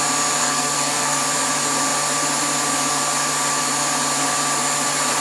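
Vacuum pump running steadily with a constant hum and whine, drawing down the vacuum bag over a resin-infusion layup toward about 10 millibar.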